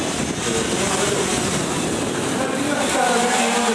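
Toyota Vitz (SCP10) four-cylinder engine revving hard as the car is driven through a gymkhana course, accelerating out of a turn. A man's voice joins over it in the last second or so.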